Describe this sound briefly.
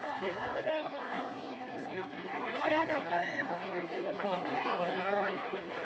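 A crowd chattering: many voices talking over one another at once, none standing out.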